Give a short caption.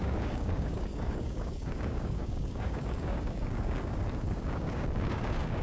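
Small petrol engine of a hydraulic power pack running steadily as it drives a rail-welding tool through its hoses.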